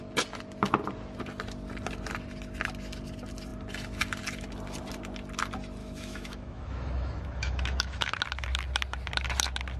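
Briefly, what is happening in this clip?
Paper crinkling and rustling as the iron is masked, over a steady hum.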